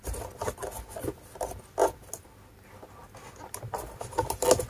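Crochet hook and thick Egyptian macramé cord rubbing and scratching as loops are pulled through the stitches, in small irregular rustles and clicks.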